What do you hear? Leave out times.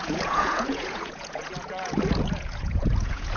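River water sloshing and splashing around legs as people wade slowly across a current over a stony bottom.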